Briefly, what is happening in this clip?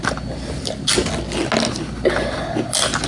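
Crunchy Flamin' Hot Cheetos being chewed: a run of irregular, crisp crunches.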